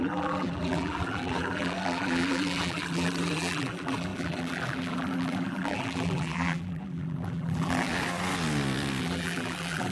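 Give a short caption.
Racing quad bikes' engines revving hard, the pitch climbing and falling over and over with throttle and gear changes, with a couple of brief lulls.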